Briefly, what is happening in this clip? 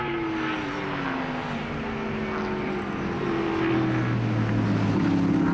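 A pack of sports sedan race cars running through a corner together, several engine notes overlapping.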